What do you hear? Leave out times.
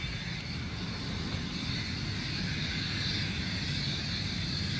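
Cessna Citation II's twin Pratt & Whitney Canada JT15D turbofans at taxi power: a steady high whine over a low rumble, growing louder as the jet taxis and turns toward the listener.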